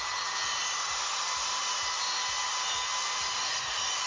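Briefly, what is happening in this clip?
Makita GD0603 electric die grinder running at full speed with a steady high whine, its mounted grinding stone grinding scale off the inside edge of a metal pipe.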